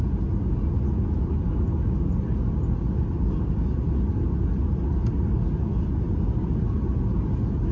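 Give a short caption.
Boeing 737-8 MAX cabin noise in flight: a steady, loud low rumble of engines and airflow that stays unchanged throughout.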